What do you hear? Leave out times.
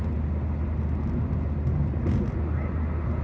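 Steady road noise inside a car's cabin at highway speed: a low drone from the engine and drivetrain under an even hiss of tyres on pavement.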